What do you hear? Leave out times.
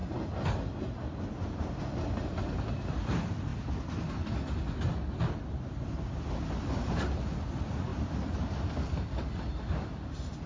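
Freight train cars rolling past on steel wheels in a steady rumble.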